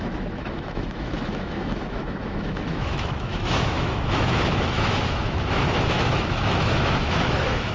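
Heavy thunderstorm rain and wind pelting the van, heard from inside the cabin. It is a dense, steady downpour that grows heavier about halfway through, with surging gusts.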